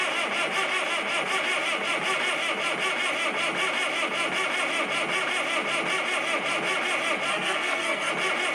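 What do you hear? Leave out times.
Massey Ferguson 255 diesel engine turned over by its starter without firing.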